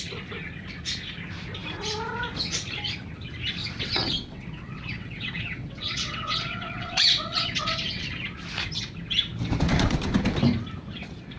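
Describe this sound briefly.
Domestic hens pecking and scratching at thrown vegetable peels: a steady run of quick, irregular pecks and rustles.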